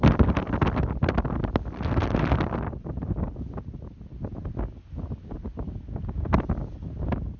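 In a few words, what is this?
wind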